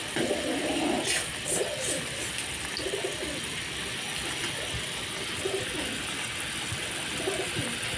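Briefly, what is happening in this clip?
Steady hiss of food bubbling in a small pan on a gas burner. A metal spoon clicks and scrapes against the pan a few times while it is stirred.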